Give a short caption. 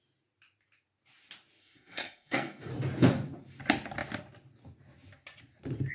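A large plastic jug of liquid soap being handled on a counter.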